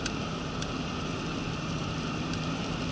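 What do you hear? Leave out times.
Inside a Toyota's cabin at high speed, about 140–150 km/h on wet asphalt: steady tyre and wind hiss over a low engine drone, with scattered light ticks.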